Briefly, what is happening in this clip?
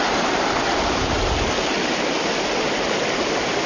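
Shallow river rapids rushing steadily over a stony bed.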